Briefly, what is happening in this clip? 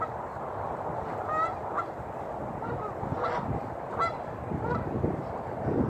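Canada geese honking.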